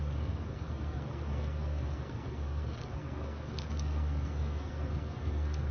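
Udon dashi boiling in a frying pan over a gas burner, with a steady low rumble underneath. A few soft clatters about two and a half to three and a half seconds in as chunks of beef tendon are tipped into the broth.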